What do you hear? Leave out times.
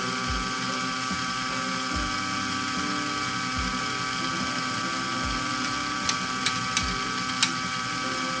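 LEGO Technic kinetic sculpture running: a small LEGO Power Functions electric motor whirring as it drives a plastic chain and gears.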